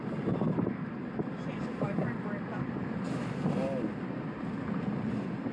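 Steady road and engine noise inside a car moving along a highway, with brief bits of muffled talk.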